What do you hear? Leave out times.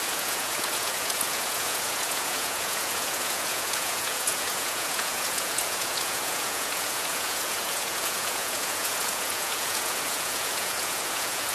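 Steady rainfall: an even hiss of falling rain with scattered sharp ticks of individual drops.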